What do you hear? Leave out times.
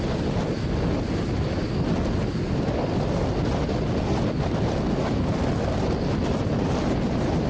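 Twin-boom human centrifuge running up to speed.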